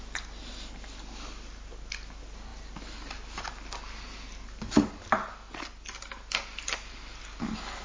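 A person chewing and biting crispy KFC fried chicken up close, with scattered wet crunches and mouth clicks. The loudest crunch comes about four and a half seconds in.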